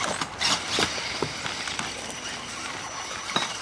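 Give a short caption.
A radio-controlled scale trail truck's electric motor and geared drivetrain whirring with a thin high whine as it crawls over the course, with scattered clicks and knocks of the truck against the terrain.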